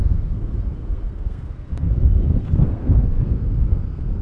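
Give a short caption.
Gusty wind buffeting the microphone as a low rumble that rises and falls, with road traffic on the highway.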